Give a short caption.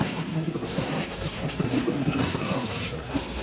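Deutsche Bahn ICE high-speed electric train passing close by at speed: a steady rush of wheels on rail with clatter and a faint high whine.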